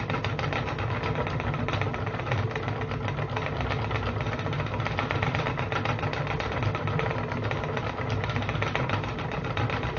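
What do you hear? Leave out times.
Wooden spinning wheel running steadily as it is treadled, a continuous stream of fast fine ticks and clatter from the turning wheel and flyer.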